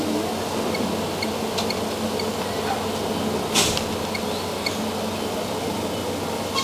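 Outdoor ambience: a steady low hum with a few faint short chirps, and a brief rustle about three and a half seconds in.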